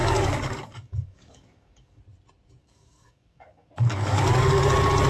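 Bernina Sport electric sewing machine stitching in two runs. It runs at speed and winds down about half a second in, stops for about three seconds, then starts again about three and a half seconds in. Its motor whine rises as it speeds up and falls as it stops.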